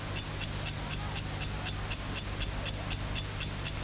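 A clock ticking quietly and evenly, about four ticks a second, over a faint low hum.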